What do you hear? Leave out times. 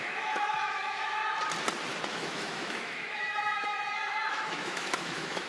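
Badminton rackets striking a shuttlecock in quick, sharp cracks during a fast doubles rally. Between the shots the crowd shouts and cheers in waves.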